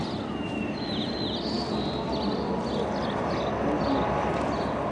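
Small birds chirping over a steady background of outdoor noise, with short high calls every half second or so and a quick run of falling notes about a second in.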